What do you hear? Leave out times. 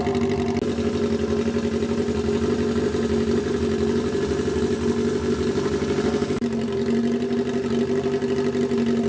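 Honda CB400Four's air-cooled inline-four engine running through a Yoshimura four-into-one collector with the silencer insert removed, so it is effectively straight-piped. It idles steadily.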